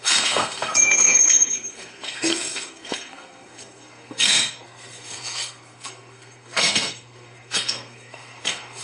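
Metal hand tools clinking and clattering as they are handled and set down on a concrete floor. There is a ringing clatter about half a second in, sharp single clinks a little before halfway and again later, and lighter taps toward the end.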